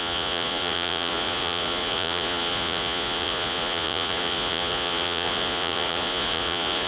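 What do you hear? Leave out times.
Electric ultra-fine peanut butter grinding mill running under load as it grinds peanuts into paste. It makes a loud, steady high whir over a low hum.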